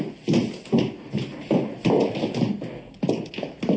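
Steps: an irregular run of knocks, about two to three a second.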